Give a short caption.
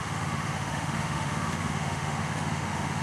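Merry Tiller's small gasoline engine running steadily under load while its tines break up garden soil.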